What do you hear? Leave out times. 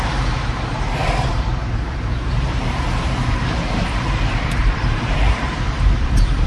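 Steady low rumble of a car's engine and tyres heard from inside the cabin while driving on city streets.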